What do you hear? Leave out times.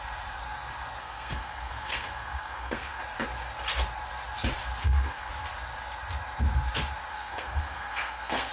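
Egg-coated toast frying in a nonstick pan: a steady, fairly faint sizzle with scattered small crackles and pops.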